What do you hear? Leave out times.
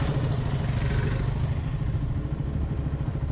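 Motorcycle engine running steadily while being ridden at low speed, heard from the rider's seat.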